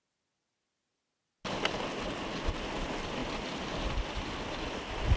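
Silence for the first second and a half, then heavy rain hitting a moving car: a steady loud rush broken by sharp individual hits.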